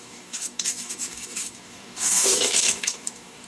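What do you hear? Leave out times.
An old, soft toothbrush scrubbing a small plastic Aerogarden water pump in a series of short scratchy strokes.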